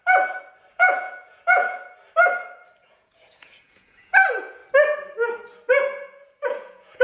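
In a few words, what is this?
dog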